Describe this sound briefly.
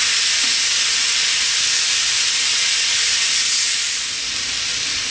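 Chicken and vegetable kebabs sizzling steadily on a hot flat griddle plate over a gas burner, as the marinade fries on the plate.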